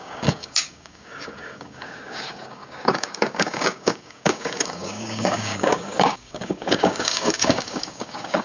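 Cardboard shipping box being cut and pulled open: packing tape slit and torn, cardboard flaps scraping and crinkling, with scattered sharp clicks and rustles that come thickest in the second half.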